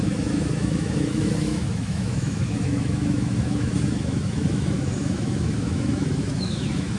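Steady low engine hum, as of a motor running nearby, with a few faint high chirps sliding downward, the clearest about six and a half seconds in.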